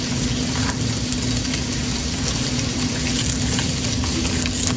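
Steady crackling, sizzling noise from a nature documentary's soundtrack played over room speakers, with a low steady hum underneath.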